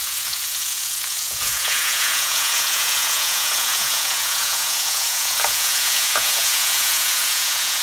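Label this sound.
frying meat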